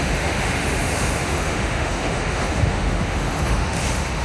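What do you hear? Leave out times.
Steady outdoor rushing noise with wind buffeting the microphone.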